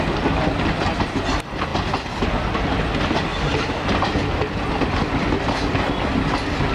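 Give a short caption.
Passenger coaches of an express train rolling past, their wheels clattering over the rail joints in a steady run of clicks and knocks.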